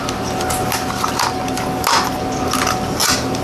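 Handling noise from a folded DJI Mini 2 drone and its foam-lined case: several sharp, irregular plastic clicks over faint rustling.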